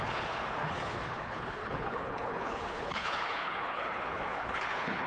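Ice hockey skating: steady rushing noise of skate blades on the ice, with a few sharp clacks.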